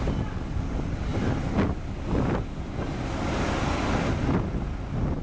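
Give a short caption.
Wind buffeting the microphone in gusts over the churn of harbour water stirred up by a large car ferry's propellers and thrusters as it pulls away from the quay, with a steady low rumble beneath.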